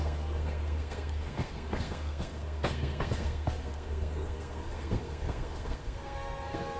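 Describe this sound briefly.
Indian Railways express train rolling out of a station, heard from the sleeper coach door: a steady low rumble with wheels clicking and clattering over rail joints and points.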